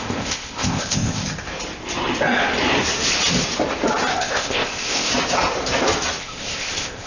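A dog whining and whimpering in several short, high calls, with scattered light clicks and knocks.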